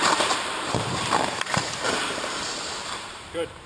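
Hockey goalie's skate blades scraping and carving across the ice as he pushes and recovers in a movement drill, with two sharp knocks of gear on the ice about one second and one and a half seconds in.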